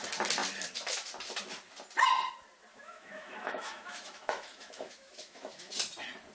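A dog making short, high cries that sound like a cat's meow: a loud one about one and a half seconds in and another near the end, with smaller sounds between.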